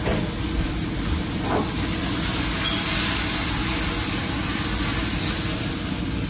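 Food frying in a pan on a gas stove: a steady sizzle that swells about halfway through, with a couple of light clicks near the start.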